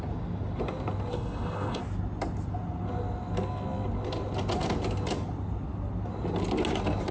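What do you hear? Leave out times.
Sharp VC-MA30 VHS deck's tape transport mechanism at work as the tape is stopped and unloaded.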